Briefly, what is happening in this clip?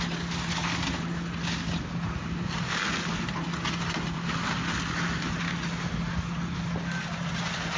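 Hitachi hydraulic excavator's diesel engine running steadily under load as it tears down a building, with repeated crashes and cracks of breaking wood and falling debris.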